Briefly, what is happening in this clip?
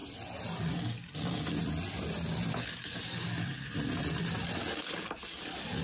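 Small radio-controlled combat-robot model driving on a hard tabletop, its little electric drive motors whirring in repeated bursts as it starts, stops and turns, with scattered clicks and knocks from its plastic parts.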